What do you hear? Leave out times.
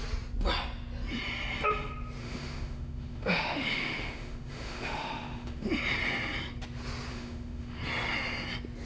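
A man breathing hard.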